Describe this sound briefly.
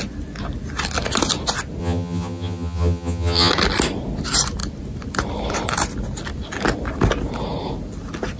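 Hands working a small paperboard product box: the thin card rustling and scraping as its tuck flap is opened and folded, with irregular sharp clicks and taps.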